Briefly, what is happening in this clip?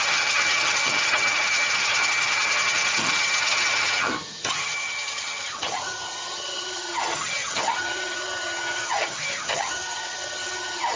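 USI Prism Coat 100 conformal coating machine running.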